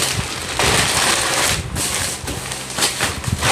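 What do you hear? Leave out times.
Plastic packaging crinkling and tearing in irregular bursts as a black plastic bag and wrap are pulled off a parcel by hand.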